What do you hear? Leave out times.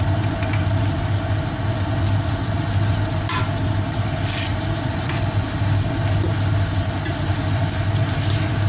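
Chicken breast pieces frying in oil in a nonstick pan: a faint steady sizzle.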